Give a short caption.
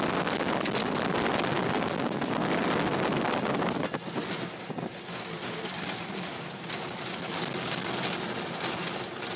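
Old four-by-four jeep driving over a desert sand track, heard from inside the cab: the engine runs steadily while the bodywork keeps up a stream of knocks and rattles.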